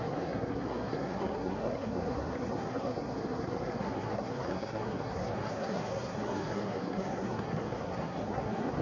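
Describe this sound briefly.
Electric freight locomotive and covered hopper wagons passing close by, with the steady rumble and rattle of wheels on the rails.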